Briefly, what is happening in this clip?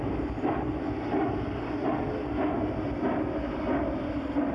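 Narrow-gauge sugar-mill steam train running steadily: a continuous drone whose pitch drifts slowly.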